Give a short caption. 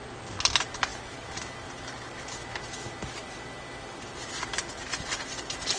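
Square sheet of origami colour paper rustling and crinkling as it is folded and creased by hand, in scattered small crackles and clicks, a few of them sharper.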